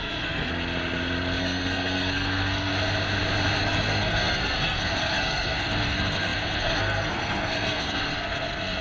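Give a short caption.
Vehicle engine running under way, its pitch climbing and dropping back several times with the throttle, over steady road and wind noise.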